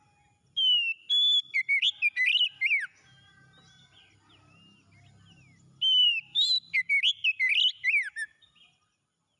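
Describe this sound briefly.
Male oriental magpie-robin singing.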